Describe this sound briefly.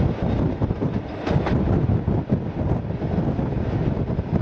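ER9T electric multiple unit running at speed: a steady rumble of wheels on the rails, with wind buffeting the microphone and a few short sharp clicks.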